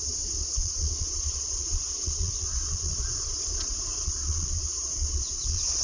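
Steady high-pitched drone of a forest insect chorus, dipping in the middle and swelling again near the end, over a low, irregular rumble.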